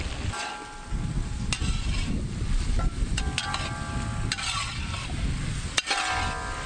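Metal spatula scraping and stirring chicken and green chilies in a large iron wok, the pan ringing briefly with several of the scrapes, over the sizzle of the frying, with a low rumble underneath.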